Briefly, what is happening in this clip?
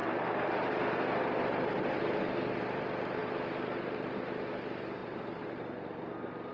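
Cub Cadet ZTS1 zero-turn riding mower running as it mows.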